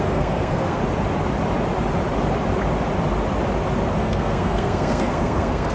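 Steady low rumbling ambient noise of an indoor swimming pool hall, with water stirred by someone wading, and a few faint ticks in the second half.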